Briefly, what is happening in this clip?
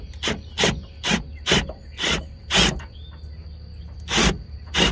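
Milwaukee M12 Fuel brushless hammer drill, set in hammer mode, driving the screw of a scissor jack in short bursts.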